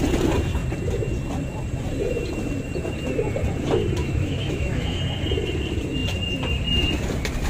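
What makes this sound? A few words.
pigeon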